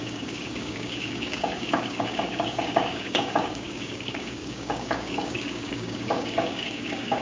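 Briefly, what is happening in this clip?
Battered chicken strips deep-frying in hot oil in a large stainless steel wok, a steady sizzle. A metal slotted spatula clinks and scrapes against the wok in short bouts now and then.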